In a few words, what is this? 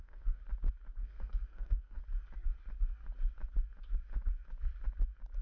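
footsteps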